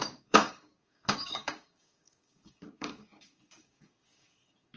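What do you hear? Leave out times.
Plastic pet carrier with a wire-grid door being handled and moved.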